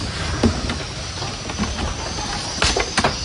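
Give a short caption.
Scattered sharp clicks and knocks of hand tools and metal parts being handled during motorcycle repair work, about half a dozen separate taps over a faint low hum.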